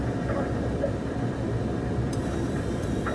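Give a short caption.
Diesel engine of a KATO MR-350R rough-terrain crane running steadily, heard from inside the operator's cab as a low drone, with a couple of faint clicks.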